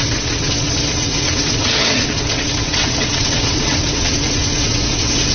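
Steady kitchen background hiss with a low hum throughout. About one and a half seconds in comes a short crinkly rustle of plastic film as a wrapped cheese slice is handled.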